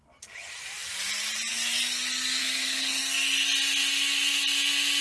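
Dremel rotary tool with a cut-off disc starting about half a second in, its whine rising as the motor spins up and then holding steady. From about three seconds in the disc cuts into the ash hollow form, adding a louder, brighter grinding hiss.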